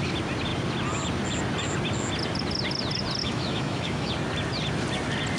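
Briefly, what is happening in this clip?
Rural dawn ambience over a paddy field.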